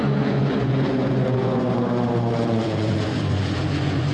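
A formation of nine Pilatus PC-7 turboprop trainers flying overhead, their Pratt & Whitney PT6A turboprops and propellers making a loud, steady drone whose pitch drifts slowly as they pass.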